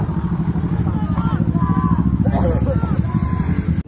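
A vehicle engine runs loud and close with a fast, rumbling pulse, while men shout over it.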